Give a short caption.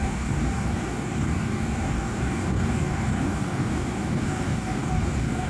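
Osaka Monorail train running on its rubber-tyred straddle beam.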